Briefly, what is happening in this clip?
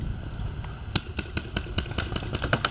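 Paintball gunfire.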